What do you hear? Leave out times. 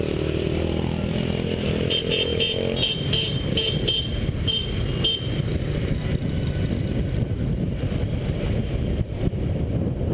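Riding a motorcycle through dense scooter traffic: a steady rush of wind and engine rumble on an action camera.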